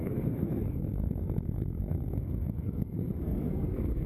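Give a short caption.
Airflow rushing over the camera microphone of a paraglider in flight: a steady low rumble of wind noise.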